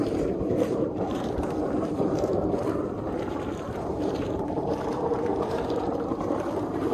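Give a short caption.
Self-serve car wash foam brush scrubbing over a soapy car body, a steady swishing scrape.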